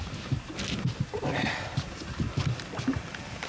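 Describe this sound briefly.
Knocks and clatter from a landing net holding a blue catfish as it is hauled over the side and set down on the boat's deck, with many short, sharp knocks throughout.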